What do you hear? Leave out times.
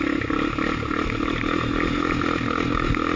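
Honda 400EX quad's air-cooled single-cylinder four-stroke engine running while being ridden, its note rising and falling with the throttle, with rattles and knocks from rough ground.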